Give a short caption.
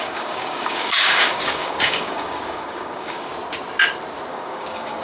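Irregular metallic clanks, knocks and short rattles as steel panels, clamps and tools are handled on a bare classic Mini bodyshell, about a dozen in all.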